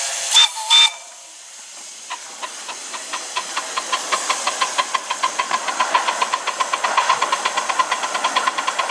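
A 7¼-inch gauge live-steam model of a PB15 locomotive sounds two short whistle toots about half a second in. It then chuffs as it pulls away, its exhaust beats starting slow and quickening steadily as it gathers speed.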